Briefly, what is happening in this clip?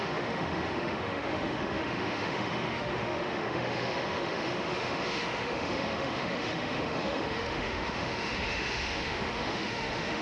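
AH-64D Apache attack helicopter in flight: the steady whine of its twin turboshaft engines and the rush of its rotor.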